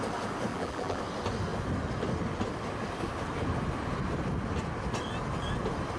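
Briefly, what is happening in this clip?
Narrow-gauge steam train pulling out, its coaches rolling past close by with steady clickety-clack from the wheels over the rail joints, under the working of the steam locomotive as it draws away.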